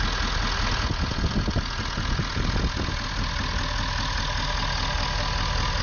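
Ford 6.7 Powerstroke V8 turbodiesel idling steadily, a dense, even diesel clatter with a hiss above it. A few louder low bumps come between one and three seconds in.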